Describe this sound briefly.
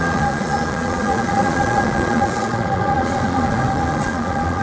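NJ Transit ALP-46A electric locomotive and its train moving off, a steady whine of several held tones over the rumble of wheels on rail.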